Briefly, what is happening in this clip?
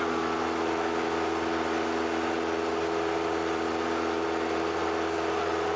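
Single-engine light airplane's piston engine and propeller running, heard from inside the cockpit as a steady drone that does not change in pitch or loudness.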